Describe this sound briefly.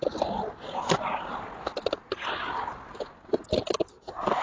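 Ego LM1900E cordless lawn mower's electric motor and blade humming steadily.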